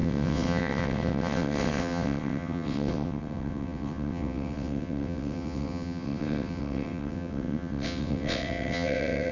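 Singapore MRT train's sliding doors shutting, with a sharp knock about two and a half seconds in as they meet, over the low rumble of the train. Near the end, steady electric whine tones set in as the train begins to pull away.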